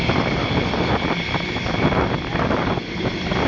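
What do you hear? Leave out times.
Jet engines of Thunderbirds F-16 fighters running on the ground. They make a steady noise with several high whines that drift slowly up and down in pitch.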